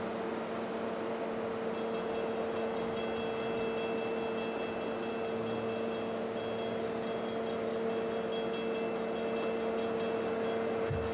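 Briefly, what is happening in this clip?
A steady hum with a constant drone.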